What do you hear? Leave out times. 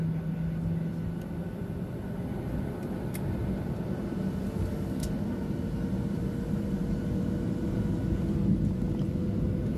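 Boeing 737-800's CFM56 jet engines spooling up to takeoff thrust, heard from the cabin over the wing.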